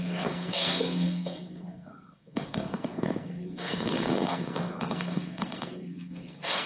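Miniature pinscher pawing and nosing at a fleece blanket on a wooden floor: soft rustling and scuffing, with a sharp click about half a second in, over a faint steady low hum.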